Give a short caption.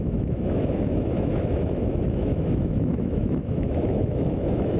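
Steady, loud wind rumble on the microphone of an action camera carried by a skier at speed down a piste.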